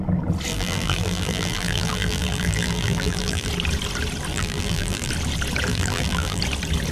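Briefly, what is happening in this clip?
Steady trickling, rushing water noise.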